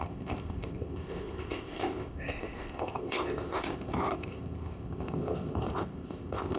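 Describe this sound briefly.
Packaging being handled and opened by hand: rustling and crinkling with scattered sharp clicks and snaps.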